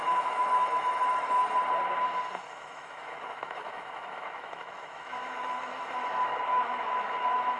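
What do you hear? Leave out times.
Telefunken Bajazzo TS205 radio tuned across the medium-wave AM band: static and hiss with a steady high whistle.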